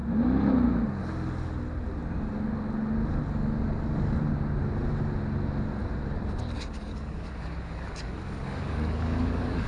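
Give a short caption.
Jet ski engine running slowly with wind on the microphone and water noise.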